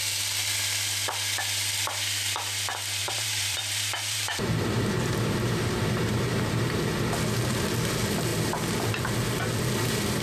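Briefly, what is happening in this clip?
Chopped onions sizzling as they fry in hot olive oil and clarified butter in a pan, stirred with a wooden spatula.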